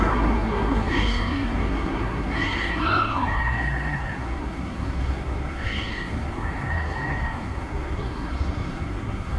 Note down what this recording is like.
Standing on the pavement just as the last daylight is fading. In the trees above jackdaws are nesting and making daft noises. Somewhere amongst the rooftops behind, seagulls are nesting. You can hear the baby seagulls making a noise. A few cars pass. Tascam DR40, built-in mics.